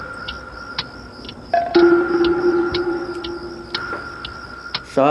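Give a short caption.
Film soundtrack.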